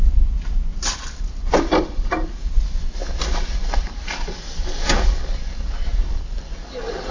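Several knocks and rustles from a person climbing into a car seat, heard over a steady low rumble.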